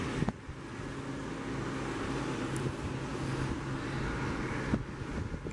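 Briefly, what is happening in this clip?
An engine running steadily, with wind noise on the microphone; the sound drops out briefly a few times.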